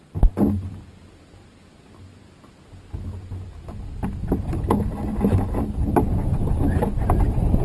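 A single sharp bang as the high-altitude balloon bursts above the payload. A couple of seconds later comes a rushing wind noise that grows louder, with scattered knocks and rattles, as the payload starts to fall and tumble.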